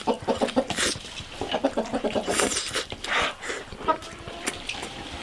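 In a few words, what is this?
chicken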